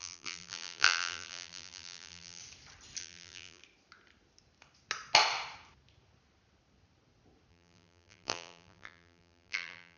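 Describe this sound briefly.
Hands handling lipstick tubes and small plastic cosmetic containers: light clicks of caps and lids.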